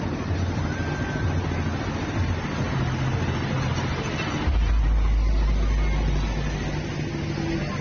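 Loud, steady low hum and noise of a night-market fairground. About four and a half seconds in, a sudden deep rumble of wind on the microphone lasts about two seconds.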